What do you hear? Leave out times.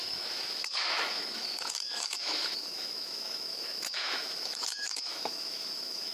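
Crickets chirping in a steady high trill, broken by three sharp cracks and several softer clicks.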